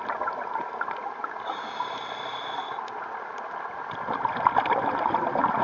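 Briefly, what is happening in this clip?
Scuba regulator breathing heard underwater.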